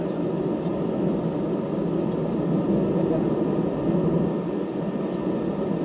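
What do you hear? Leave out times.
Jet airliner cabin noise while taxiing.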